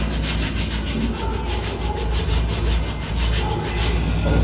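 A new carbon brush for an angle grinder rubbed back and forth by hand on a flat abrasive in quick, even strokes. It is being filed down on its sides so that it slides freely in its brush holder.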